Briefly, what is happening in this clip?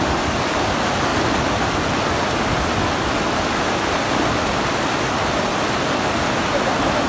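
Steady rushing of a fast, rocky mountain stream.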